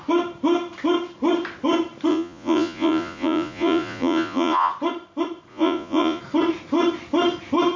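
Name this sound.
vocal call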